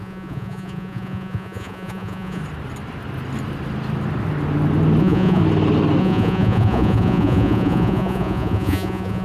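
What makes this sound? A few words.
vehicle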